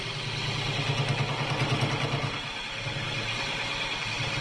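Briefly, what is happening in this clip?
Woodturning lathe turning a 1-inch cast iron tool-rest post while a hand-held bit cuts it: a steady scraping cutting noise over the lathe's low hum.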